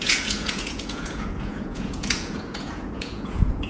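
Plastic water bottle crackling and clicking in the hands as its screw cap is twisted open, in an irregular run of small crackles.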